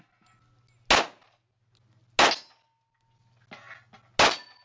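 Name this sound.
pistol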